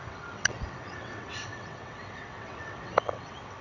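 A putter striking a golf ball once, a single sharp click a little over half a second in, against near silence with faint bird chirps. Two short knocks follow about three seconds in.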